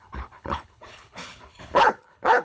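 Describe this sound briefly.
Small dog barking at a spinning hula hoop: about ten sharp barks, mostly in quick pairs, with softer worried yips and whimpers between them.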